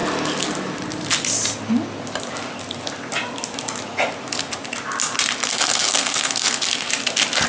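Clear plastic film crinkling and crackling as it is handled and peeled away from pastry dough, in scattered crackles at first and a denser run of crinkling over the second half.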